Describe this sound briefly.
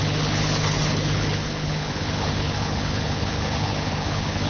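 Large engine-driven band sawmill running steadily while its blade cuts through a chestnut log.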